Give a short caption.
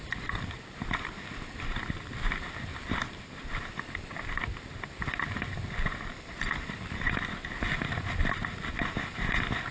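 Strong, gusty wind buffeting the microphone, with frequent irregular footsteps on a gravel track.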